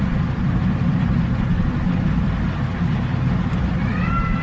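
A steady low background rumble, with a cat meowing once near the end: a single drawn-out meow.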